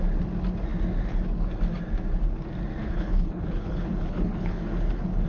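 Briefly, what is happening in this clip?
Steady low rumble of wind buffeting the microphone.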